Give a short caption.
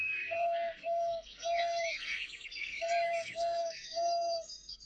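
Birdsong: many birds chirping and trilling.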